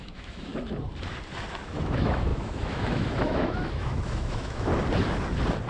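Wind buffeting the microphone of a camera on a moving skier, over the hiss and scrape of skis running on packed snow. It gets louder about two seconds in.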